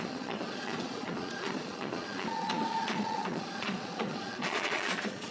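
Inkjet all-in-one printer making a copy: the print mechanism runs with a steady rhythm of small clicks and whirs, a brief high tone sounds in the middle, and a short rushing whir comes near the end.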